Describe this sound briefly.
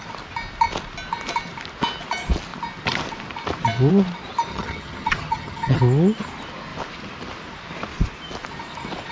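Bells on grazing cattle clinking in short repeated rings.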